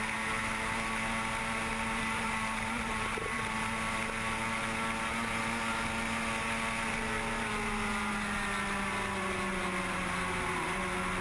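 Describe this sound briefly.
Kawasaki ZX-6R 636 inline-four engine at racing speed, heard from on the bike.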